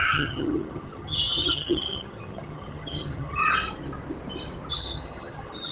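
Small birds chirping faintly in short, separate calls, several of them thin high whistles in the second half.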